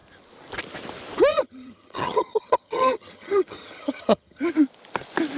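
A man's startled vocal cry about a second in, followed by short broken exclamations as he almost slips going down a steep path of loose clay and stones. Brief scuffs of his shoes on the dry soil come between the cries.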